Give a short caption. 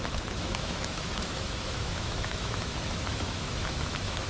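Rain falling on a lake: a steady hiss with scattered sharp ticks of drops landing close by.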